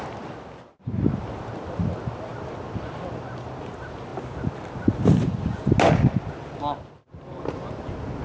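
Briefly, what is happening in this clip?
Two baseball pitches smacking into a catcher's mitt.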